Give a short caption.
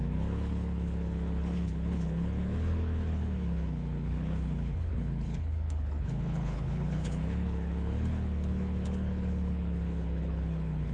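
Off-road vehicle engine running under way on a dirt trail, its pitch rising and falling as the throttle opens and closes.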